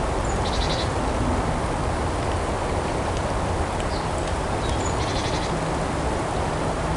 Malá Hraštice, Malá Hraštice, Czechia - Forest ant hill
The buzzing sound of a busy spring anthill. Birds singing.
Recorded with Zoom H2n, 2CH stereo, deadcat.